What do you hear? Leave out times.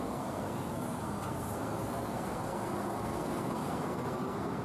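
Road traffic going by on a multi-lane road.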